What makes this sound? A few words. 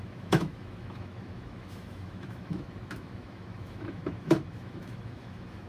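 knock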